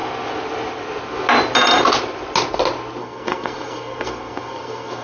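A metal spoon and dishes clattering around a skillet: a quick burst of clinks about one and a half seconds in, then a few single light knocks as utensils are tapped and set down, over a steady low hum.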